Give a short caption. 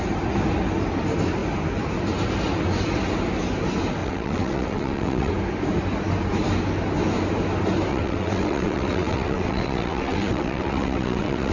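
Steady running noise inside an R142A subway car moving between stations: a continuous rumble of wheels on rail with a low, even hum and faint irregular clicks.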